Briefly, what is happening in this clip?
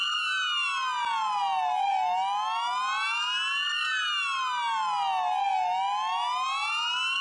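Sirens of several parked police and other service vehicles wailing together, their rising and falling cycles overlapping.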